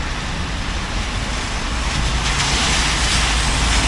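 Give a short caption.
Road traffic on wet streets.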